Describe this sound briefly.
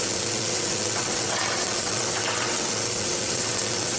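An engine-driven welding machine drones at a constant pitch under the steady hiss and crackle of a stick-welding arc as cellulosic rod is run uphand on the pipe.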